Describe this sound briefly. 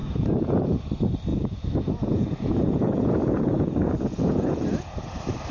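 Light single-engine propeller plane on its landing approach, its engine running throttled back as it descends and passes low over the grass strip, with an uneven, gusty rumble throughout.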